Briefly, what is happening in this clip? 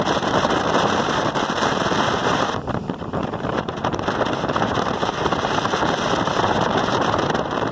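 Loud, steady rush of a motorboat under way towing a wakeboarder.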